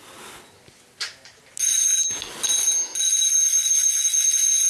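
A spinning fishing reel whirring steadily with a high ringing tone, starting about two seconds in with a brief break near three seconds. A few faint handling clicks come before it.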